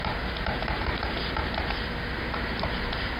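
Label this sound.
stylus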